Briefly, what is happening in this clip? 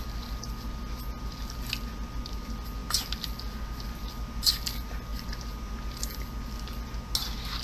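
Raw chicken pieces being mixed by hand with spice powders and ginger-garlic paste in a bowl: scattered soft, wet squishes and light clicks against the bowl, over a low steady hum.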